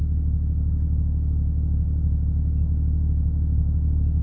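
An off-road vehicle's engine idling close by, a steady low, even rumble that does not change.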